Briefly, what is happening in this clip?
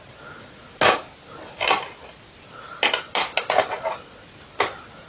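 Plastic DVD keep case being handled and opened and the disc unclipped from its hub: a series of sharp plastic clicks and snaps.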